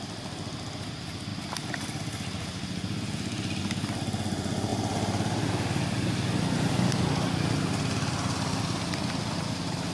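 A motor vehicle engine, with a low steady drone that swells to its loudest about six and a half seconds in and then fades as it passes. A few sharp clicks sound over it.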